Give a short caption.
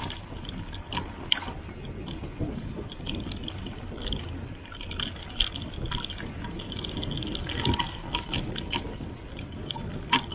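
Mountain bike riding down a dirt singletrack: a steady rumble of tyres and frame vibration, with scattered sharp knocks and rattles as the bike hits bumps.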